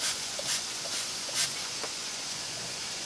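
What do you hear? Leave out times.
Small pump spray bottle spritzing water into a wood-fired pizza oven onto its over-hot baking stone.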